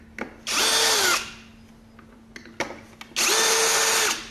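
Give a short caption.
Cordless drill-driver backing screws out of a hoverboard's plastic shell.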